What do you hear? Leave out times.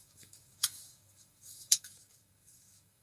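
A sheet of sticky-note paper being folded and creased by hand.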